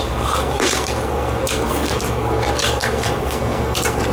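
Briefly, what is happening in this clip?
Close-up eating sounds: crunching and chewing of raw herbs and vegetables, with many scattered sharp clicks and crackles over a steady low hum.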